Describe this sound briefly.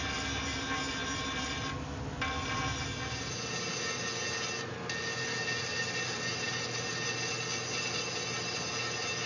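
Steady rasping and scraping of a tool working the metal of a Fiat four-cylinder engine block under repair.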